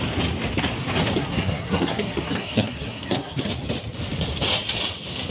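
Traffic crossing the metal deck plates of a temporary bridge: an irregular clatter of knocks and rattles over a low engine rumble.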